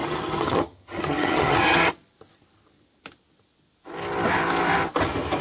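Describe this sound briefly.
JVC 12-disc CD changer mechanism at work as the head unit switches from tape to the changer.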